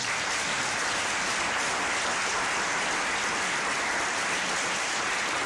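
Audience applauding, starting all at once and holding steady and loud.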